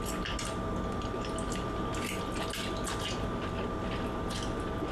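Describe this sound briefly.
Scattered small clicks and taps from eating: forks against a metal baking tray, and mouth sounds.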